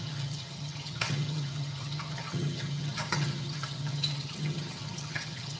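Freshly deep-fried, batter-crusted saxophone sizzling and crackling as hot oil cooks off it, amplified through microphones. A low drone cuts in and out every second or so underneath.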